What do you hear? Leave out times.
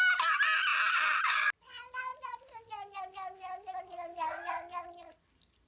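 Two domestic cats meowing.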